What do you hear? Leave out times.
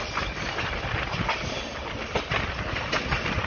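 Indian Railways express train running at speed, heard from aboard the moving coach: a steady rumble of steel wheels on rail with irregular sharp clanks and clatter.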